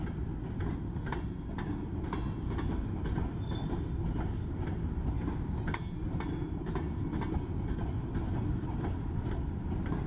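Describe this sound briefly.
Freight train of BNSF covered hopper cars rolling past: a steady rumble of steel wheels on rail with frequent clicks as wheels cross rail joints, and a brief faint wheel squeal now and then.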